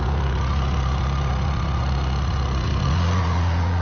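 Honda inverter generator engine running steadily under a load of halogen work lights. About three seconds in, its note rises and settles at a higher, steady pitch.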